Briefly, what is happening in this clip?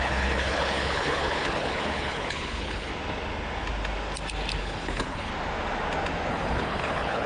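Road traffic: several vehicles pass in swells of tyre and engine noise.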